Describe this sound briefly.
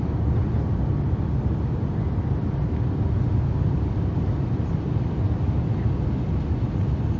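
Steady low rumble of cabin noise inside an Airbus A350 airliner, from its engines and the air around the fuselage.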